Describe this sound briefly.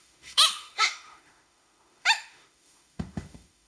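A dog barking repeatedly in short, sharp barks, each dropping a little in pitch, starting with a rising yelp.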